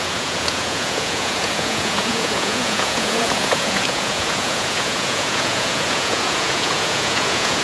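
Steady rush of water at Ravana Falls, a waterfall and its rocky stream, a constant even roar of falling and running water. It grows a little louder over the first few seconds.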